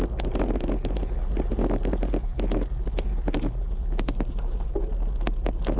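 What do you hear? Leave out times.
Heavy wind buffeting on the microphone during a bicycle ride: a constant low rumble with many small clicks and rattles mixed in.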